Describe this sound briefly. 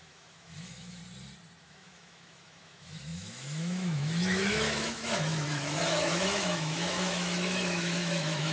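Off-road 4x4 SUV engine revving: a few short revs.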